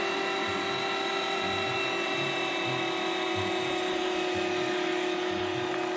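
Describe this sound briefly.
Electric meat grinder running steadily, its motor whining at one constant pitch while it grinds pizza and pushes it out through the plate.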